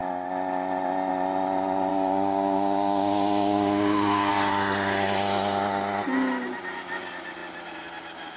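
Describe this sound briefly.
Two-stroke 58 cc brush-cutter engine on a motorized bicycle buzzing as the bike is ridden.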